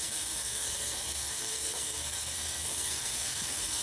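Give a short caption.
Stuart beam steam engine running on steam at 40 psi boiler pressure, with a steady hiss of steam.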